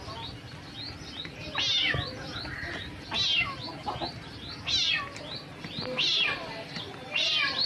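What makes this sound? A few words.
cat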